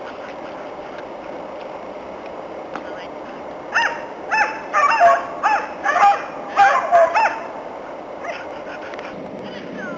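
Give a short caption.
Groenendael (Belgian Shepherd) dogs barking.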